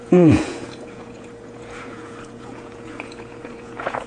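A man's short "mmm" of enjoyment, falling in pitch, with his mouth full, followed by faint chewing as he eats a cheesy baked chicken slider.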